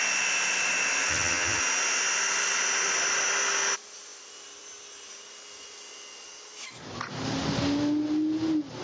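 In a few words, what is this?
circular saw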